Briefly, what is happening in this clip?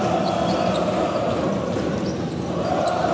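Basketball being dribbled on the court during live play, over the steady background noise of the sports hall.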